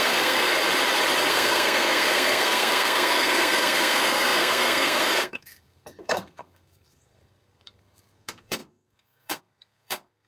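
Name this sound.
blowtorch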